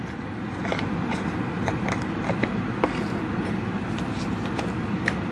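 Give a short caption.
Warm ghee with Kashmiri chilli powder crackling lightly in a small pan.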